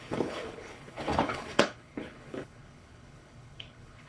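Packaging being handled and rustled as a parcel is opened, in a few short rustles with a sharp click about two seconds in, then dying down.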